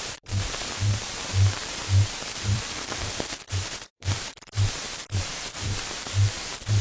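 Hiss from an old film soundtrack that drops out abruptly now and then. A soft low thump repeats about twice a second, with a sharp click near the start and another near the end.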